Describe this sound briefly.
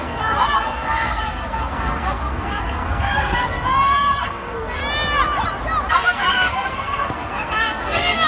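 Several high-pitched voices calling out and squealing over one another, over a steady low rumble.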